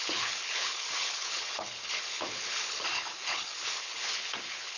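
Sliced onions, shallots, green chillies and freshly added chopped tomatoes sizzling in hot coconut oil in a nonstick frying pan, stirred with a spatula that knocks and scrapes against the pan about once a second.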